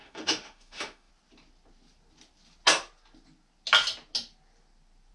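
Several short knocks and clatters of hard objects being handled, the two loudest about two and a half and three and a half seconds in.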